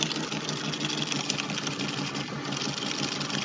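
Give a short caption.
Steel spoon rapidly beating instant coffee, sugar and a little water in a bowl, a fast continuous scraping and rubbing against the bowl as the mixture is whipped into a froth.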